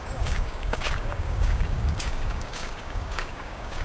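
Footsteps of a person walking at an even pace on a gravel footpath, about two crunching steps a second, over a steady low rumble.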